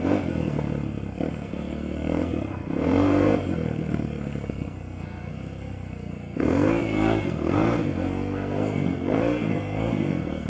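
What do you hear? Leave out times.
Dirt bike engine being ridden off-road, revving up through the gears and easing off over and over.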